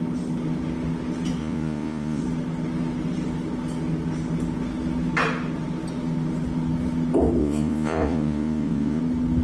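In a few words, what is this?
machine motor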